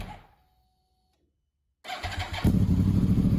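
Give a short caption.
Cold start of a 2012 Yamaha R1's crossplane inline-four through an Akrapovic exhaust.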